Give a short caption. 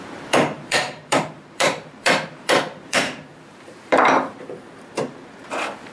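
Steel engine parts clinking and knocking as a drive shaft extension, bearing collar and bracket are fitted onto a motorcycle engine by hand: irregular clusters of sharp metal knocks, with a quick run of them near the two-thirds mark.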